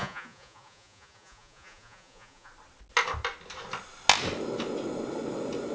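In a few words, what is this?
gas stove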